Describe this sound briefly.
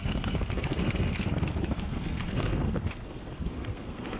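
Wind rushing over the camera microphone on a fast road-bike descent.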